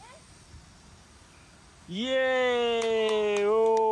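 A person's long, drawn-out cheering call, loud and held on one steady pitch for about two seconds, starting about halfway in after a faint stretch, with a few sharp clicks over it.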